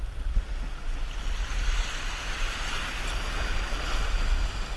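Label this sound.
water splashing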